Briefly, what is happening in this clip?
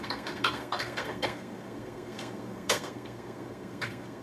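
Typing on a computer keyboard.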